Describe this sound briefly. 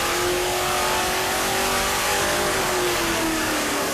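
Small-block Chevy 383 stroker V8 running on an engine dyno. It gets a few short throttle blips.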